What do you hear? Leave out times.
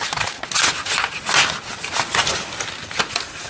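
A paper envelope being torn open by hand: a run of crackly rips and rustles.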